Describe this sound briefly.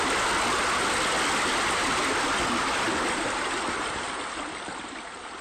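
Loud, steady rushing and splashing of water from pool bubblers.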